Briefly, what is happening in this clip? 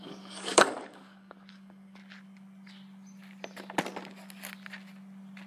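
Hockey stick blade stickhandling a puck on a plastic shooting pad: runs of rapid taps and scraping, broken by a few single sharp cracks of shots.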